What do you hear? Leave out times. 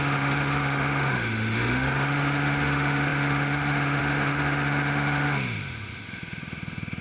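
Honda GX25 25cc four-stroke brush-cutter engine idling.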